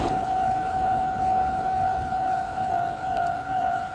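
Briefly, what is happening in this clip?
Japanese level-crossing warning bell ringing in a steady repeating pattern.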